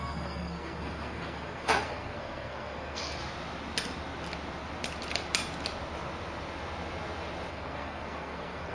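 Steady low hum inside a ThyssenKrupp traction freight elevator car, with a handful of sharp clicks as its floor buttons are pressed, a cluster of them about five and a half seconds in.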